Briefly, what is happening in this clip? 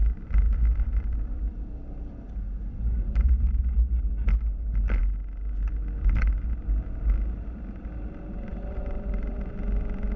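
Ford Focus RS mk3's 2.3-litre turbocharged four-cylinder engine heard from inside the cabin at speed, under heavy wind and road rumble.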